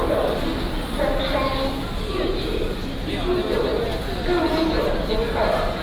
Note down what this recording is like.
At the station platform, Station information broadcast, Station is very busy time